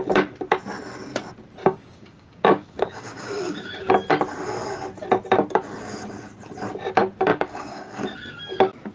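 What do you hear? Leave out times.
Marking gauge scribing along a wooden post: several scraping strokes, mixed with sharp knocks of wood and tools being handled on the workbench.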